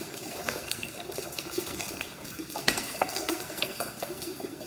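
Water draining from one 2-liter plastic bottle into another through a bottle connector, faint, with small ticks throughout and one sharp knock a little before three seconds in as the bottles are handled.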